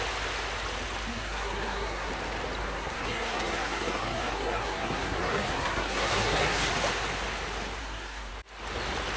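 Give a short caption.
Ocean surf washing onto a sandy beach.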